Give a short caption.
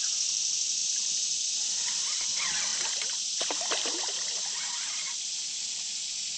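Water splashing and sloshing a few times over a steady high hiss, from a hooked striped bass fighting near the surface of the creek.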